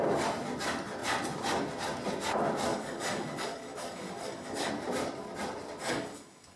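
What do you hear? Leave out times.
Hand plane shaving a sawn wooden boat frame in short strokes, taking chops off the back corner to bring its bevel down flat.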